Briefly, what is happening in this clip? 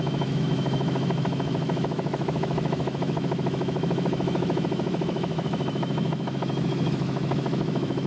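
Helicopter heard from inside the cabin on approach to a glacier landing: a loud, steady low drone, with a thin high whine that wavers above it.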